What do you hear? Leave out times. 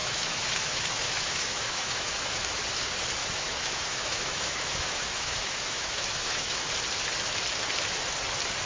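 Steady rain heard at a hut window: an even hiss with scattered sharp taps of single drops.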